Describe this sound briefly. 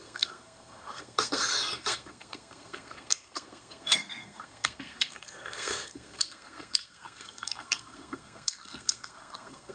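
Close-miked chewing of steamed buffalo-meat momos, with many wet mouth clicks and lip smacks and a few longer breathy sounds between bites.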